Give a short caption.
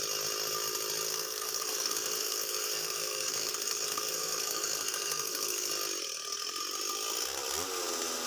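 Stihl MS 360 two-stroke chainsaw cutting lengthwise through meranti timber at full throttle.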